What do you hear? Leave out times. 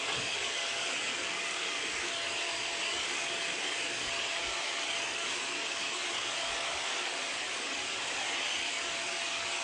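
WAP Wapore Up combined vacuum and steam mop running steadily as it is pushed across a tiled floor: an even, airy motor hiss with a faint steady whine. A couple of light knocks come through.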